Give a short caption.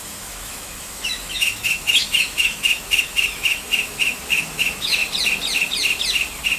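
White-throated kingfisher calling.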